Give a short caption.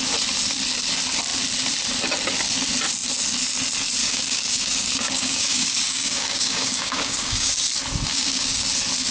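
Hamburger patties sizzling in an aluminium foil pan on the grate of a wood-fired rocket stove, a steady hiss with occasional small pops.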